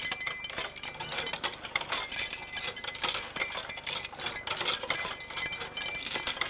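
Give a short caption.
Homemade hand-cranked kinetic object of bent wire, wooden spools and rubber-band drives clattering and rattling as it turns.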